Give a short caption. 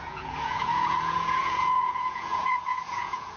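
Car doing donuts, its rear tyres squealing in a high, wavering screech over the engine held at high revs.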